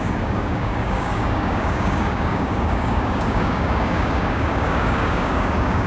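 Boeing 747-400 jumbo jet's four turbofan engines at climb power just after takeoff, heard as a steady deep jet noise from the aircraft climbing away.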